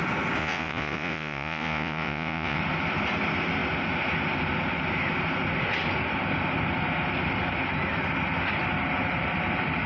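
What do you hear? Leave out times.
Hydraulic excavator's diesel engine running steadily at work.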